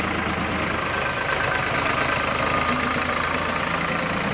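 Tractor diesel engine running steadily.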